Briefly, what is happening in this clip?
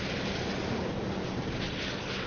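Heavy-duty pickup truck's engine held at high revs in four-wheel drive, its tyres spinning and churning through mud as it does donuts. A loud, steady rush with a low engine hum underneath.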